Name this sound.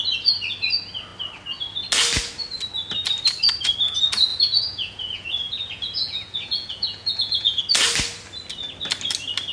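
air rifle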